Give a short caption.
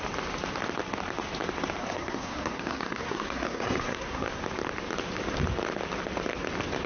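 Steady rain falling, with many close drops striking in quick, irregular clicks.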